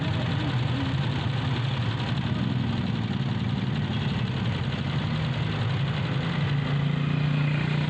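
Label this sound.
motorcycle engine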